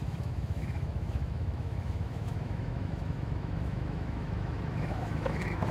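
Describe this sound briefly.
Wind buffeting the microphone: a steady low rumble.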